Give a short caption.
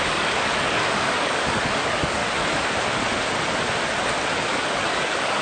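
Rushing water.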